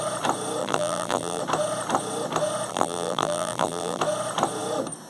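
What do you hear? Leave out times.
Inkjet printer printing a photo onto sublimation paper.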